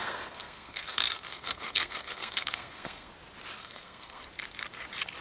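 Knife blade scraping and cutting along a small fish on a rock as its fillet is cut away from the bones, in a run of short scraping strokes about half a second in and a few more near the end.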